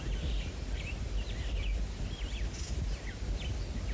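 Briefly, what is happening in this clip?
Several birds chirping and calling throughout.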